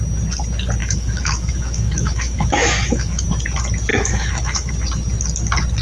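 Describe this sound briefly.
A small dog eating and drinking at its bowl: faint, irregular chewing and lapping clicks, with a few louder knocks.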